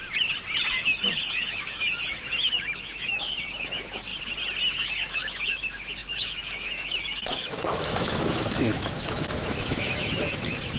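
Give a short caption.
Many birds chirping at a waterhole.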